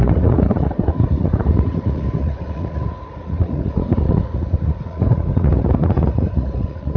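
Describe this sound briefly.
Tractor engine running steadily under load as it pulls a plow through the field.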